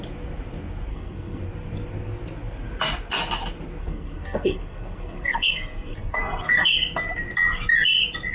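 Metal teaspoon stirring in a ceramic mug, clinking rapidly against its sides through the second half. A few sharper knocks come about two and a half seconds in.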